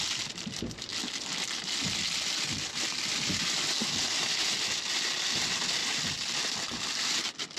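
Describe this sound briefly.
A bread bag crinkling and rustling loudly as it is opened and a piece of coconut bread (pan de coco) is taken out.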